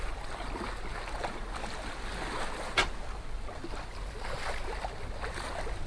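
Water rushing and churning in the wake of a moving boat, mixed with wind noise and a steady low rumble. There is a short sharp sound about two and a half seconds in.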